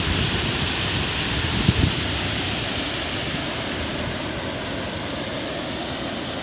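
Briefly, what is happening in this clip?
Steady rushing of water pouring through a dam's open spillway gates.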